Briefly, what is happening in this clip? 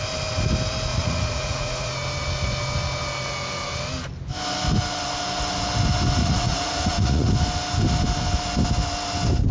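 Handheld electric drill running under load in steel.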